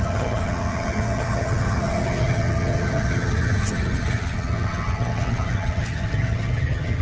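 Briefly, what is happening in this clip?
Freight train hopper wagons rolling past on steel rails: a steady heavy rumble of wheels and bogies.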